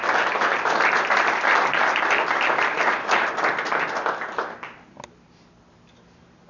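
Audience applauding, a dense patter of many hands that fades out about four and a half seconds in, leaving quiet room tone with a few faint clicks.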